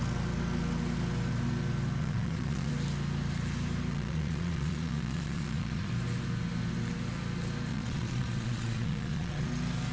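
Scag 36-inch stand-on mower, fitted with a mulching kit, running steadily while it cuts grass.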